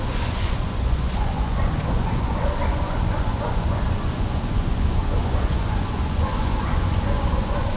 Mariborski otok, river Drava, tiny sand bay under old trees - green waters, autumn voices, spoken words
Kamnica, Slovenia